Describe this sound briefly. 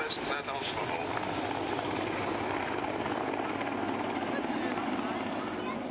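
Mil Mi-24 Hind attack helicopter flying a display pass, its twin Isotov TV3-117 turboshaft engines and main rotor running steadily and loudly.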